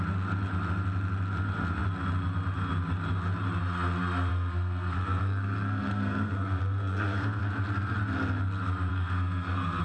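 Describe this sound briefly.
Multicopter's electric motors and propellers buzzing steadily in flight, heard from the camera on board.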